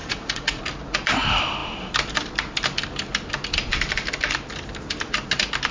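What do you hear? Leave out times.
Typing on a computer keyboard: a quick, uneven run of key clicks, fairly faint.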